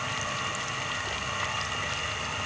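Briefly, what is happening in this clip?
Homemade 12V axial push pump, a 775 DC motor turning a tin propeller in plastic pipe, running steadily with a constant whine while water gushes from its outlet pipe.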